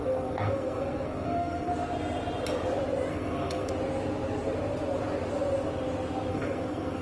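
A few light clicks and clinks of a bowl against glass mugs, the sharpest about half a second in, as thick custard is poured over chopped apple.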